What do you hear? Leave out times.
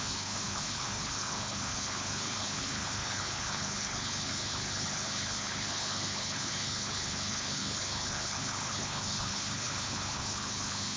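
A Generac 2500 PSI pressure washer's 6-horsepower gas engine running steadily while its high-pressure jet hisses against concrete.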